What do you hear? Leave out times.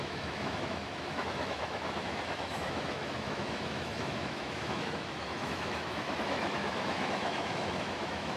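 Freight cars of a BNSF train roaring past.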